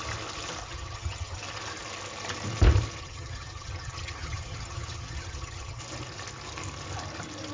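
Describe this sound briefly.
Sauce poured from a bottle into a steel pot, with a few sharp knocks as the bottle and pot are handled.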